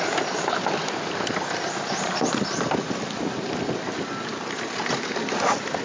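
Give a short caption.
Water sloshing and splashing close by, with a few sharp knocks or splashes, while floating foam wreckage of a blown-up RC boat is fished out of the river.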